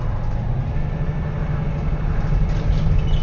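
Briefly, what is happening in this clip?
Volvo B9TL double-decker bus on the move, heard from inside the lower deck: its engine drones steadily, the pitch stepping up and down now and then as it speeds up and changes gear. A few light clicks and rattles come through over it.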